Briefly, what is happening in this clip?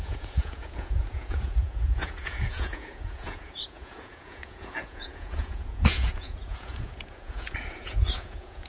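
Footsteps on dry grass and soil.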